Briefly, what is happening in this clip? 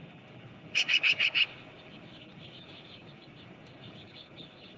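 A bird calling.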